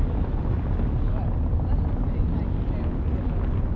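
Steady low rumble of outdoor street noise: traffic and wind buffeting the handheld camera's microphone.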